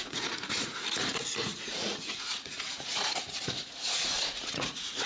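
A cardboard shipping box being opened by hand: flaps bending and scraping, with paper packing rustling and a string of sharp taps and clicks.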